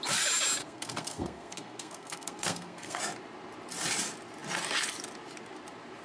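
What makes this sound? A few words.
power drill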